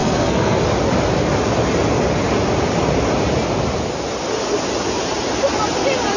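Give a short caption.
Mountain stream rushing over boulders and small cascades, a steady loud rush of water close to the microphone.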